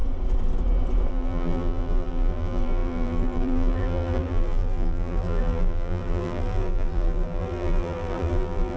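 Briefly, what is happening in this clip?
Kubota SVL75-2 compact track loader's diesel engine running steadily under load, driving a Bobcat Brush Cat rotary brush cutter as it mows dry grass and weeds, heard from inside the cab with a heavy low drone.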